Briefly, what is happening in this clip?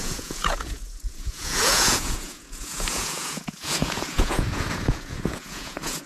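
Footsteps and handling noises on thin, wet ice at a fishing hole: irregular stretches of shuffling and scraping with scattered clicks, broken by quieter pauses.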